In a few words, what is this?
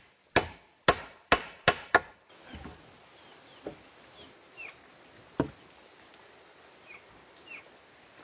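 hammer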